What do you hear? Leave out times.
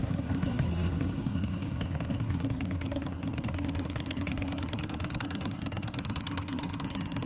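Harley-Davidson Night Train's fuel-injected 96-cubic-inch V-twin idling steadily through Vance & Hines slash-cut exhaust pipes.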